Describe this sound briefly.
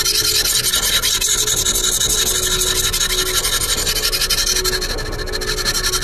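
A diamond sharpening stone on a guided clamp sharpener is scraping along a steel knife edge in quick, even back-and-forth strokes.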